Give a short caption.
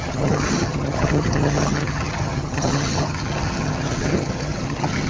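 Wind buffeting the action camera's microphone over the rumble of mountain bike tyres rolling down a rocky gravel trail, with scattered knocks and rattles from the bike over the bumps.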